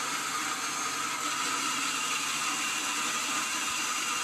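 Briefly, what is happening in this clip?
Large band sawmill running and ripping a log, a steady high whine and hiss without a break.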